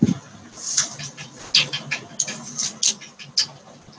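Light clicks at uneven spacing, about a dozen in four seconds, with a soft low thump just after the start.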